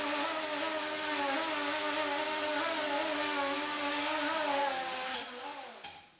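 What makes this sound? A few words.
propeller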